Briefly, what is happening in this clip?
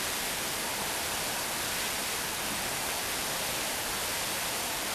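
Steady rushing hiss of agitated water spraying and churning in a vial washing machine's tank, unchanging throughout.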